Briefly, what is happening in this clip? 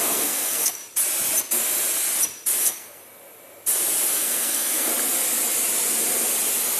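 Gravity-feed compressed-air spray gun spraying paint, a loud hiss in a series of short trigger bursts.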